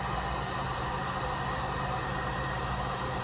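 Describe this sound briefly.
Electric heat gun running steadily, a hiss of blown air over a low motor hum, as it shrinks plastic wrap around shampoo bars.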